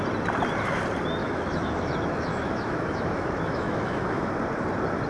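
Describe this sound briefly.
Steady rushing outdoor background noise at a riverbank.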